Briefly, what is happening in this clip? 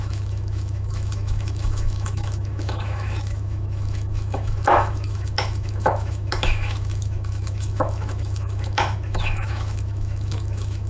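A metal spoon stirring and scraping a thick paste sauce in a small ceramic bowl, with irregular clinks of spoon on bowl.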